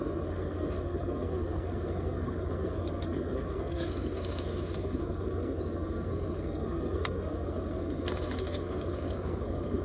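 Steady low rumbling background noise, with two short bursts of rustling about three and a half and eight and a half seconds in.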